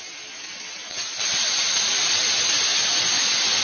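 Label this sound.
firework fountain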